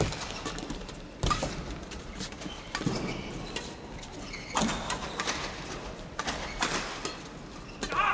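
Badminton rackets striking a shuttlecock back and forth in a doubles rally: about six sharp hits, roughly one every second and a half. A voice calls out near the end.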